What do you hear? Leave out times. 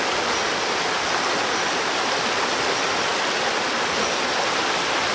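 Shallow, rocky river rushing steadily over stones and small rapids.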